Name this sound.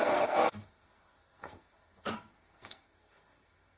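buffing wheel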